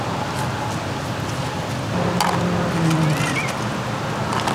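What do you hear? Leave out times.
Steady mechanical rumble of construction work at the campsite, engine-like, with a few light clicks of utensils against the plate.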